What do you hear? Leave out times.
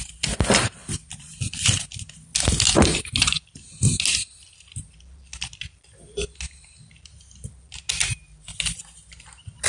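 Hard plastic Lego Duplo Toolo parts being handled: irregular clicks and clacks as wheels are threaded onto a vehicle frame and their central screws are turned tight with a toy screwdriver.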